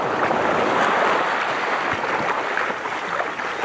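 Small waves washing up a sandy beach in the shallows: a steady surf hiss that swells slightly and eases off near the end.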